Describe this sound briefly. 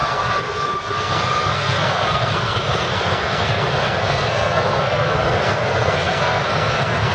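Airliner jet engines running without a break: a Boeing 767 taking off.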